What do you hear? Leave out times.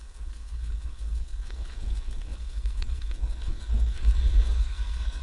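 Wind buffeting an action camera's microphone as a snowboard runs downhill, heard as an uneven low rumble, with a faint hiss of the board sliding on snow.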